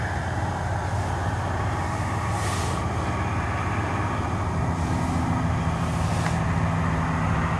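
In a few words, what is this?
car engine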